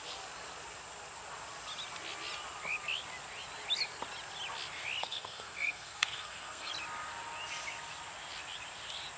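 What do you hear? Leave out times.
Small birds chirping and calling on and off, over a faint steady high-pitched hiss, with a few sharp clicks.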